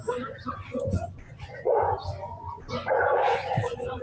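A dog barking faintly twice, a short bark about two seconds in and a longer one about a second later.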